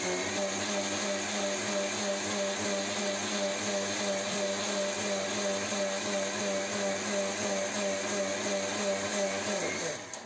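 Electric mixer-grinder motor running steadily at speed, blending a banana milkshake in its steel jar. Near the end it is switched off and the motor spins down, falling in pitch.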